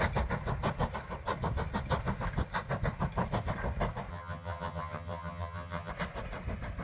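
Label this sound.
steam train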